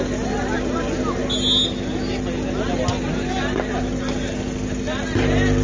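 Crowd of spectators chattering at an outdoor volleyball match, with a short high whistle about one and a half seconds in and a few sharp smacks of the ball being played. A steady electrical hum from the public-address system grows louder near the end.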